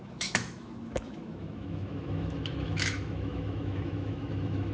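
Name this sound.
frying food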